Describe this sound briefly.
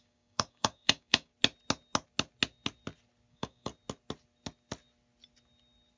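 Shoemaker's metal lasting tool hammering lasting tacks through a leather boot upper into the last around the toe: quick runs of sharp metal taps, in four bursts with short pauses between.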